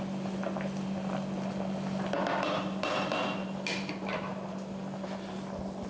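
A stainless steel pot of chicken stock with potatoes, carrot and onion at a hard rolling boil, bubbling and churning, over a steady low hum.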